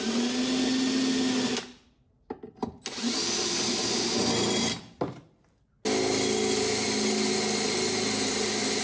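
Cordless DeWalt drill boring holes into a flat steel bracket bar. It runs three times, the last run about four seconds long, each time spinning up with a rising whine before settling into the cut. Brief trigger blips come in between, and a few clicks sound near the end.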